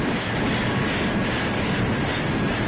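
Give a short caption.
Double-stack container train cars rolling past close by: a steady noise of steel wheels on rail with quick, regular clicking.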